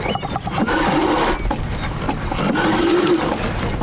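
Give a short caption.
Wind buffeting the microphone and water moving along the hull of a small sailboat under sail.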